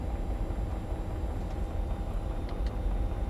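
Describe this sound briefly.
Steady drone of the aircraft's running auxiliary power unit (APU), heard inside the cockpit, with several steady tones over a deep hum.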